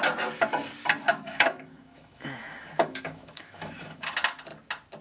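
Steel pry tool levering a die-cast metal panel away from the housing, breaking it free of its silicone sealant: a run of sharp metallic clicks, knocks and scrapes, easing briefly about two seconds in before more knocks.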